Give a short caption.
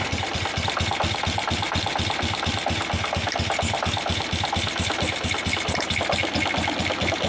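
1971 Moto Guzzi Ambassador V-twin engine running during carburettor tuning.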